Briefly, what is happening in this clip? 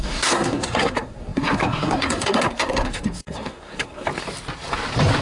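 A run of irregular knocks and clicks as someone climbs into a tractor cab: steps, handling and the cab door's handle and latch, with a low rumble underneath.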